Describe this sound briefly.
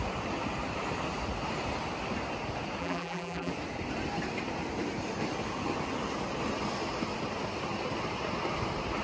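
Long rake of empty sugarcane bins rolling past on a narrow-gauge cane railway: a steady rumble of steel wheels on rail.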